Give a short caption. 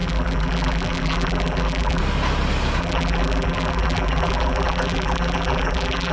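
Farm tractor engine running steadily while towing a portable sawmill on its trailer.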